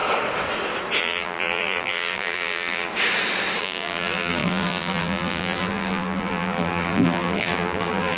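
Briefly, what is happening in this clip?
Cardboard shipping box being handled on a wooden desk: rubbing and scraping of the cardboard with a few scattered knocks.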